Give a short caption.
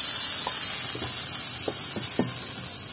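Tadka of hot oil with dried red chillies and red chilli powder sizzling on top of kadhi just after it is poured in: a steady hiss that slowly dies away, with a few faint clicks.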